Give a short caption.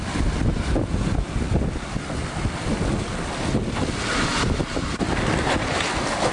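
Four-wheel drive wading through a deep river, water surging and splashing around the body as it pushes a bow wave, with heavy wind rumble on the microphone.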